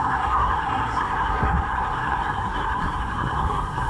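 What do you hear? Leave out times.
Emergency vehicle sirens on approaching fire and rescue trucks.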